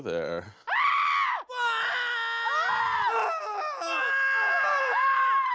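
A man screaming: a brief vocal sound at the start, then a long, loud scream from about half a second in that is held and wavers in pitch.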